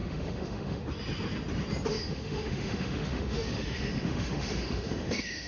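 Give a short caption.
Freight train cars rolling past close by on steel rails.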